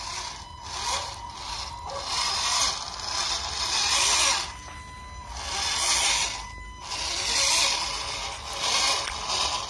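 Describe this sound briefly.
RC scale-model Opel Blitz truck driving through tall grass: its small electric motor and gearbox whine in spurts while grass scrapes and rustles against the body and wheels.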